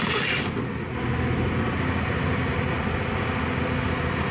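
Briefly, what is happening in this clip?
John Deere 1270G harvester at work: its engine runs steadily.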